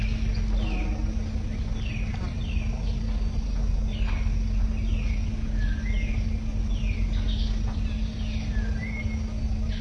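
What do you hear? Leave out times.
Small birds chirping.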